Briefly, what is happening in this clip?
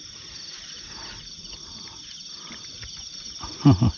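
Steady high-pitched chorus of night insects.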